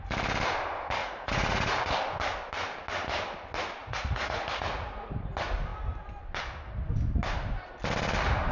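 Infantry small-arms fire: repeated shots and rapid bursts of automatic fire, with a quick run of shots near the end.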